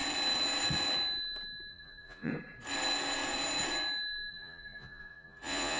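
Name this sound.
bell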